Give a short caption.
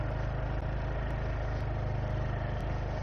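Small Honda scooter engine running steadily at low throttle as the scooter is walked along under its own power, the motor assisting the push.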